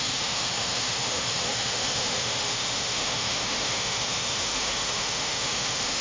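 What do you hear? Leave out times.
Gas engine of a Timberking B-20 portable bandsaw mill running steadily before a cut, with a steady hiss over it.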